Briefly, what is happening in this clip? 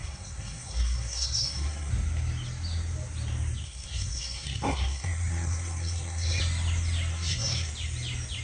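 Small birds chirping and calling on and off.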